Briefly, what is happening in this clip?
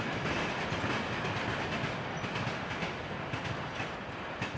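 Freight train's wagons rolling past, the wheels clacking over rail joints. The clatter fades away as the last wagons clear and the train draws off.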